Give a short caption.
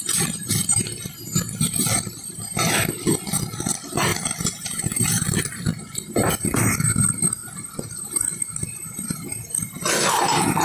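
Spatula stirring and turning rice noodles and vegetables in a pan.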